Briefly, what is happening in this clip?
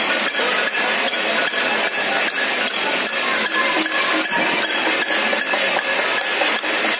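Many residents clapping and banging metal plates and utensils, a dense continuous din of overlapping metallic clanks and claps, with steady ringing tones running through it.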